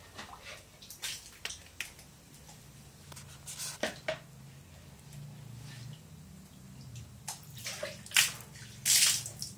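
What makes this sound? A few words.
water splashing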